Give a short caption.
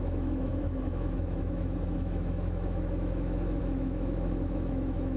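Single-engine Diamond light aircraft's piston engine and propeller droning steadily, heard inside the cockpit.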